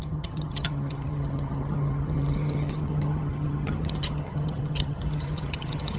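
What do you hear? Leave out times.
Hex key turning in the cable pinch bolt of a SRAM NX rear derailleur to clamp the tensioned shift cable: scattered small metallic clicks and taps, over a steady low hum.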